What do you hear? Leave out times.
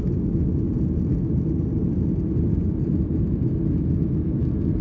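Steady cabin noise inside a jet airliner in flight: the low, even rush of the engines and airflow.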